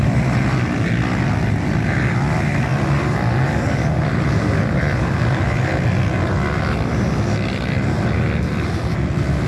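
A pack of motocross bikes racing together, many dirt-bike engines running hard at once and blending into one loud, steady drone.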